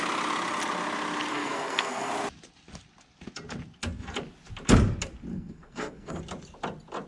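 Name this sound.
engine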